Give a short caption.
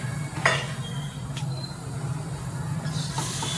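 Wooden spatula stirring ajwain (carom seeds) as they dry-roast in an iron kadai.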